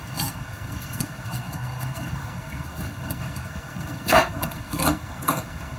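A metal skimming tool clinks and scrapes against a crucible of molten aluminum while dross is skimmed off. There is one sharp knock about four and a half seconds in and two fainter ones soon after, over a low steady hum.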